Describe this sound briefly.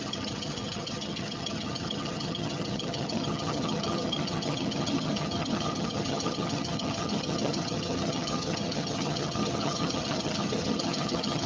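Commercial bakery stand mixer running steadily, its motor and gearing humming with several constant tones as the beater whips sponge cake batter in a steel bowl.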